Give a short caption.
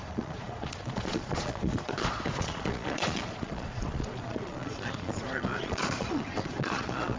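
Cricket net session: several sharp knocks of leather cricket balls striking bats and netting.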